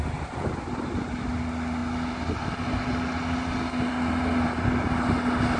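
New Holland TM190 tractor's six-cylinder diesel engine running steadily as the tractor drives along the road, a constant engine drone.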